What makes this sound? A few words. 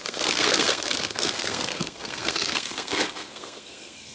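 plastic bag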